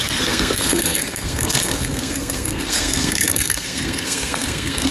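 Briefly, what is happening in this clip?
Mountain bike descending rough dirt singletrack: continuous metallic rattling and clatter from the bike as it runs over rocks and bumps, with tyre noise on dirt and sharp knocks now and then.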